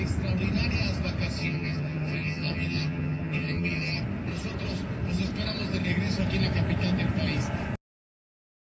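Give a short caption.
Car cabin noise while driving at speed: a steady low rumble of engine and tyres on the road, with an indistinct voice underneath.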